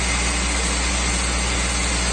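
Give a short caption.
Heavy truck's diesel engine running steadily at a low, even speed while the truck-mounted hydraulic grab crane works.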